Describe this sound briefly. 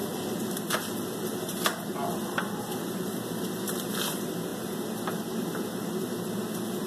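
A knife clicking now and then against a plastic cutting board as an onion and garlic are peeled and cut, over a steady rushing hiss.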